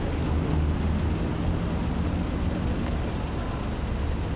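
City street traffic: a steady low rumble of vehicle engines, with no distinct event standing out.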